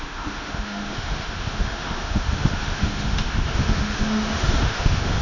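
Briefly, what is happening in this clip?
Xiaomi Ninebot Mini self-balancing scooter riding along a hallway, heard as an uneven low rumble of rolling and wind buffeting on the handheld phone's microphone.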